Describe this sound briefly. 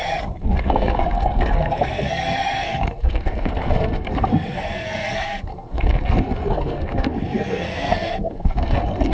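Scuba diver breathing through a Kirby Morgan EXO-26 full-face mask regulator underwater.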